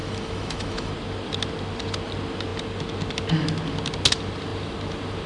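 Scattered keystrokes on a computer keyboard as a password is typed, with a sharper click about four seconds in, over a steady electrical hum.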